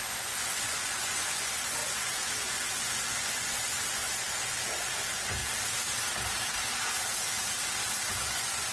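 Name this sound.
stir-frying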